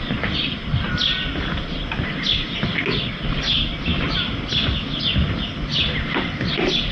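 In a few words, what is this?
birds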